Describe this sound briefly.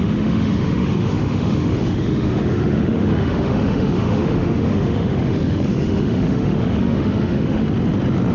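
Steady, loud wind and road rumble of a Honda LEAD125 scooter being ridden, the noise heaviest at the low end and unbroken throughout.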